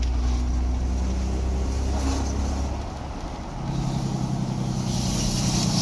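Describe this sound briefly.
Ram pickup's 6.7-litre Cummins turbo-diesel with the exhaust brake working as the truck slows. A low rumble.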